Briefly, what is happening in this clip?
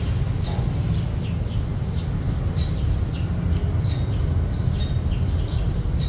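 Small birds chirping busily throughout, over a steady low rumble.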